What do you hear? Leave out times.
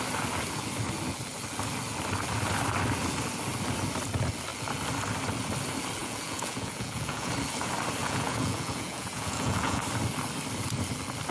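Mountain bike riding down a dry, rocky dirt trail: tyres rumbling and crunching over dirt and stones and the bike rattling over bumps.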